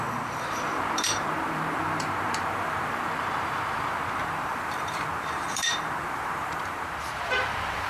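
Small metal parts clinking during top-end assembly of a Harley-Davidson Evolution engine: a sharp clink about a second in, a louder one past the middle and a softer knock near the end, over steady background noise.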